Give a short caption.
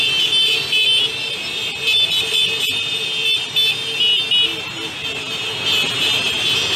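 Many motorcycle horns honking at once in a continuous, overlapping din over the running engines of a long line of small motorcycles.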